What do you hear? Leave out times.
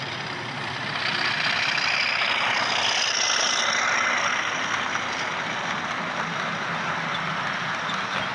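Diesel engine sound from a model locomotive's DCC sound decoder, mixed with the running noise of the model train on its track.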